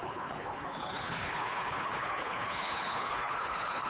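Steady, echoing hubbub of a large hall with many indoor volleyball games going on at once: many voices mixed with the thuds of volleyballs being hit and bouncing on the courts.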